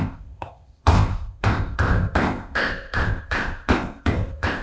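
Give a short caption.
Carving hatchet chopping a wooden spoon blank against a chopping block.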